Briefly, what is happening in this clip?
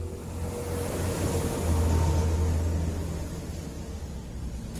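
A motor vehicle passes by.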